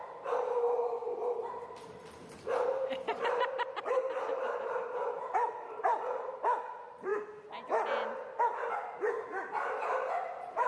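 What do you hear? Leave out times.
Dogs barking and yipping in play, in quick, almost unbroken runs of short calls.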